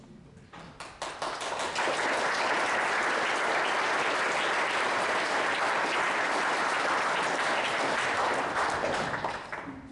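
Audience applauding: a few scattered claps about half a second in swell into dense, steady applause, which thins out near the end.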